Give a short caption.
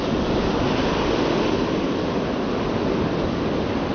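Ocean surf breaking and washing up the sand.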